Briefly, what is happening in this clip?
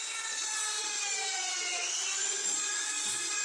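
Handheld rotary tool spinning a felt polishing wheel against black-painted metal, buffing the paint for a worn, weathered look.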